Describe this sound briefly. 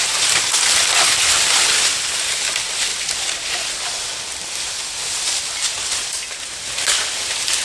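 Footsteps crunching through dry fallen leaves while a long dead branch is dragged through the leaf litter, a steady rustle with scattered twig snaps.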